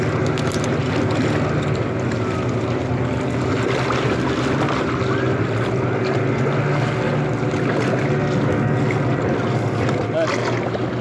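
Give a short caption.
A steady low engine hum with wind on the microphone.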